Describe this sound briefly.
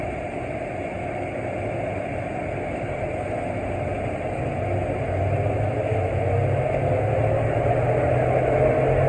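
Rubber-tyred airport people mover train pulling away and picking up speed, heard from inside the car: a steady hum of motors and tyres on the guideway that grows louder.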